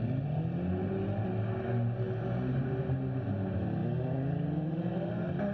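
Engines of several front-wheel-drive stock cars running and revving at once, their pitches rising and falling and overlapping as the cars accelerate and lift around the track.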